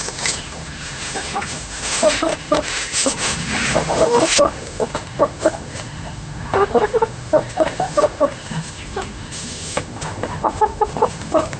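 Chickens (a rooster and two hens) clucking while they feed from a bowl. The clucks come in three short runs, with a few sharp knocks among them.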